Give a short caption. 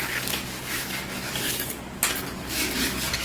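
Metal-bladed putty knife scraping an old paint coat off a wall in a series of scraping strokes.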